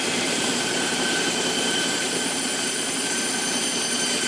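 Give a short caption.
Bandsaw running and cutting a curve through two hot-glued wooden boards: a steady, even noise with a faint high whine over it.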